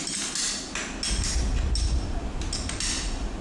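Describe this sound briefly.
Irregular metallic clicks and clinks of a hex key and other metal parts knocking against a mountain bike's rear derailleur and frame while it is adjusted by hand.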